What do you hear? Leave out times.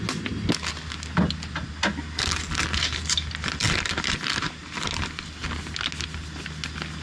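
Camp cookware and utensils being handled during meal preparation: scattered clinks, knocks and rattles at irregular intervals, over a low background hum.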